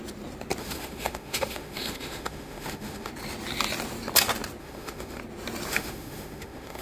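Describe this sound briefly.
Cardboard box and clear plastic tray of a die-cast model bus being handled as it is unboxed: scattered rustles, scrapes and light clicks.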